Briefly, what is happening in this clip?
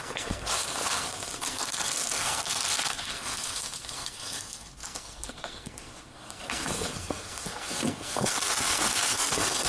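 Packing tape torn off a cardboard box.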